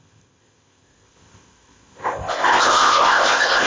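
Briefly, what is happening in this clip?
A hush.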